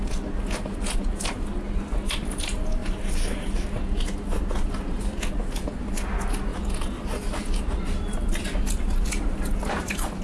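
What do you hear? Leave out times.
Mouth sounds of someone eating rice by hand: chewing, lip smacks and finger licking, a stream of short wet clicks. A steady low hum runs underneath.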